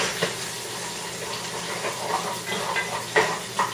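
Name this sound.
stirring spoon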